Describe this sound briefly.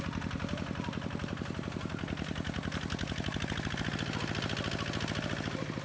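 Kubota two-wheel walking tractor's single-cylinder diesel engine chugging steadily under load as it pulls a disc plough through wet mud.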